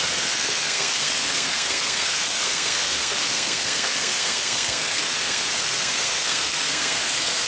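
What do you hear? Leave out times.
Waterfall pouring down a rock face into a pool, a steady, loud rush of falling water that does not change.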